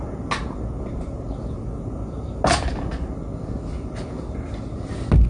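Three sharp knocks or clicks over a steady low rumble: a small one about half a second in, a stronger one halfway through, and the loudest near the end.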